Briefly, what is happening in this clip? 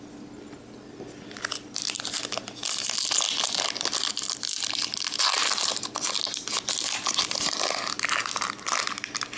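Foil Pokémon booster pack wrapper crinkling and tearing as it is ripped open by hand.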